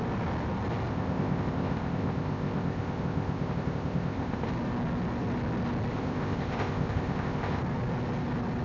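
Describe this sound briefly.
Running noise inside a 103 series electric train carriage: the steady hum of the traction motors and gearing over the rumble of the wheels on the rails. The pitch of the hum shifts slightly a few times.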